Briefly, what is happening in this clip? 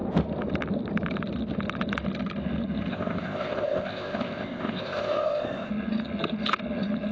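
Cyclocross bike ridden fast over bumpy grass: a steady rush of wind on the action camera's microphone with frequent sharp rattles and knocks as the bike jolts over the ground.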